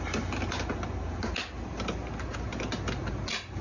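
Irregular light clicks and clatter of hand tools being handled in a toolbox drawer, with a few louder knocks about one and a half seconds in and near the end, over a steady low hum.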